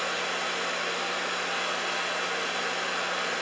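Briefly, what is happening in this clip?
Handheld hair dryer running steadily, a constant rush of blown air over a low motor hum.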